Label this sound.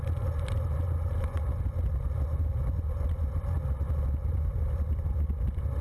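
wind noise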